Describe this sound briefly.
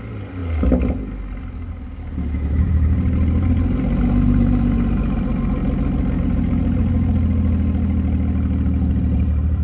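Toyota Supra's 3.0-litre turbocharged inline-six through an AWE Touring Edition non-resonated exhaust, revved in quick blips while parked.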